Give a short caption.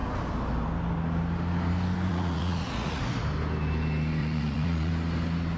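A motor vehicle engine running close by amid road traffic noise. Its low hum steps between a few steady pitches over a constant hiss.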